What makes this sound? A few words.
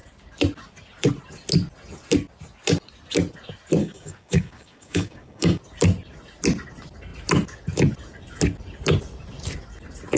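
slime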